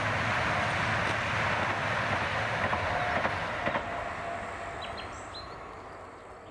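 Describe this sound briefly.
A passenger multiple-unit train approaches and passes.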